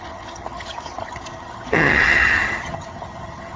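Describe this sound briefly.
Pink antifreeze pouring from a plastic gallon jug into the reservoir of a condensate pump.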